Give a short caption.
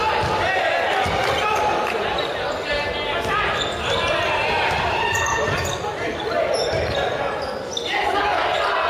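A basketball bouncing and thudding on a wooden gym floor during play, under players' and bench voices calling out, echoing in a large hall.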